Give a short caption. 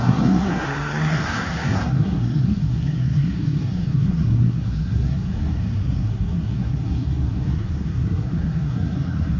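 A procession of motorcycles, trikes and a sidecar outfit riding past one after another, engines running steadily, their pitch rising and falling with each pass.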